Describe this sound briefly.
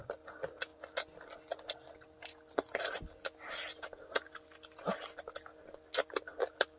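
Close-miked chewing and crunching of crispy fried chicken and pork.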